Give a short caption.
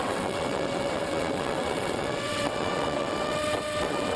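Multiplex EZ Star model plane's electric motor and pusher propeller heard from the onboard camera.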